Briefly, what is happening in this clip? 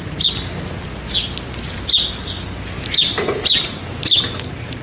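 House sparrows chirping.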